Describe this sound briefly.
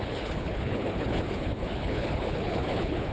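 Mountain bike rolling fast down a dirt trail: a continuous loud rattle and rumble of the bike and tyres over rough ground, mixed with wind buffeting the microphone.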